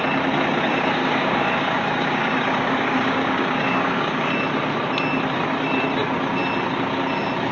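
A truck's reversing alarm beeping at an even pace over the steady sound of its running engine.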